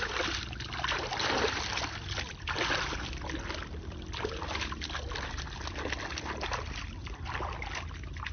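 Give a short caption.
Shallow ditch water sloshing and trickling in irregular splashes as a person wades and works at the water's edge.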